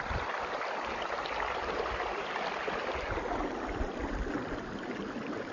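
Shallow mountain stream flowing over rocks: a steady hiss of running water.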